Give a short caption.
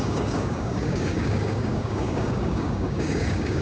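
Double-stack intermodal freight train's well cars rolling past at speed, a steady loud rumble of steel wheels on the rails.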